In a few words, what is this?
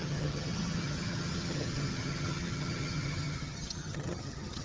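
outboard motor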